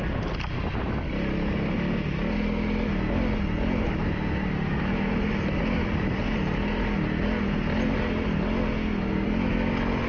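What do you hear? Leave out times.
Motorcycle engine running steadily under way, its pitch rising and falling a little.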